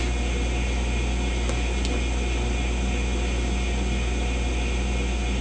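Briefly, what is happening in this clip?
Steady low mains hum with hiss from a just-switched-on Admiral 24A12 vintage tube television as it warms up.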